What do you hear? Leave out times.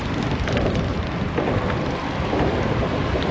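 Steady low wind rumbling on the microphone on an open boat, with no clear engine tone.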